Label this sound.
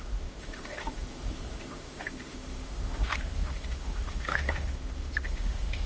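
water lapping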